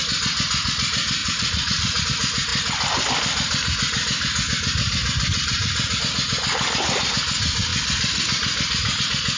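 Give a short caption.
A small engine running steadily at low speed, its exhaust putting out an even, rapid beat.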